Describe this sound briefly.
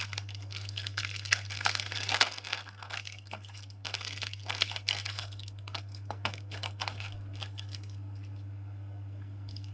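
Clear plastic packaging bag crinkling and crackling as hands handle it, open it and slide its contents out.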